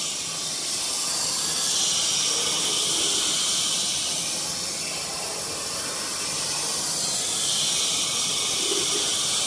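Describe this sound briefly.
Steam hissing steadily from a steam washing tool for metal pipes.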